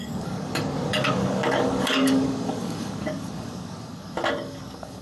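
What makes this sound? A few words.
wrench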